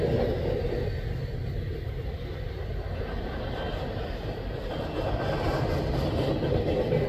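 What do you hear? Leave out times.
Three-bay covered hopper cars of a freight train rolling past: a steady rumble of steel wheels on rail that swells and eases a little now and then.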